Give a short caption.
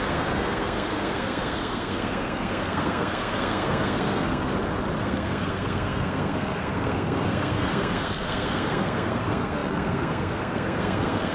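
Steady wind rushing over a camera mounted on a Bixler 2 foam RC plane in flight, with the steady hum of its Turnigy brushless motor and 8x5 propeller underneath.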